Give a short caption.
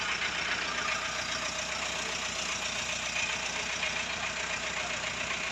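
Chevrolet LUV pickup's engine idling steadily.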